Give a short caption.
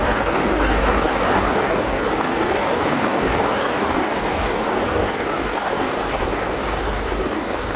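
Stream water rushing over a small rocky cascade into a pool.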